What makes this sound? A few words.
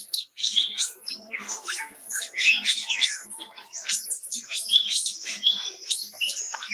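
animal calls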